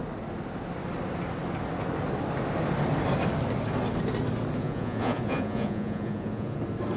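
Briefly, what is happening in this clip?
A pickup truck approaching and slowing to pull over.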